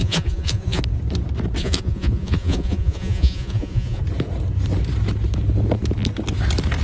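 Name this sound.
plastic handling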